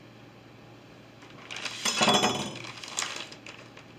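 Plastic zip-top bag crinkling and rustling as it is picked up and handled. It starts about one and a half seconds in, is loudest a little after two seconds, then breaks into scattered crackles.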